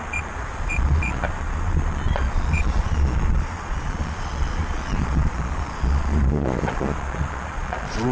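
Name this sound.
wind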